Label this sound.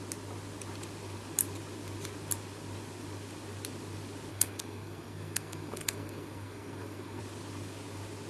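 cutting die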